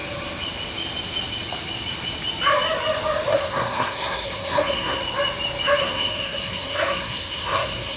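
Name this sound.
bird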